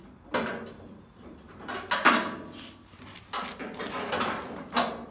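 Steel roll pan clunking and scraping against the pickup's rear sheet metal as it is shifted and pushed into position, in several short bursts about a second apart.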